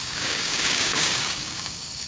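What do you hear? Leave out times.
Footsteps crunching and rustling through dry fallen oil palm fronds and undergrowth.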